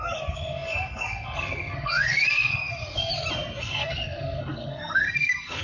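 Many birds calling at once: overlapping chirps and whistles, with a louder rising call about two seconds in and another about five seconds in.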